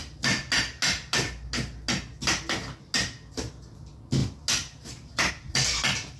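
A trolley suitcase being slapped with a cloth over and over, about three or four sharp slaps a second in an uneven rhythm.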